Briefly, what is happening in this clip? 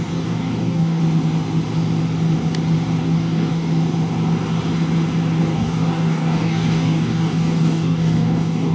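Diesel engine of large farm harvest machinery running steadily at constant working speed, with an even hum.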